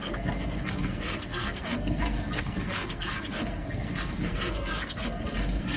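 Juki pick-and-place machine running: a steady rushing hiss with rapid ticking as the placement head moves and places parts, and a short whine that recurs about every second and a half.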